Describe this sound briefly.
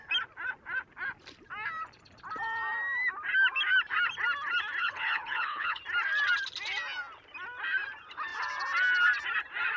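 A flock of birds calling over one another.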